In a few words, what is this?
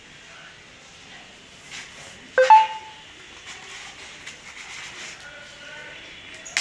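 click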